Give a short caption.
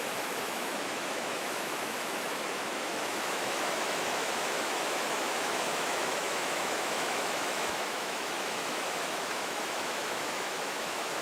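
Stream flowing.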